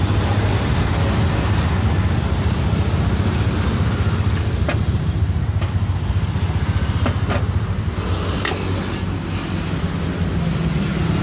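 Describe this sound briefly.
Steady rumble of street traffic, motorcycles and cars passing, with a few short sharp clicks scattered through it.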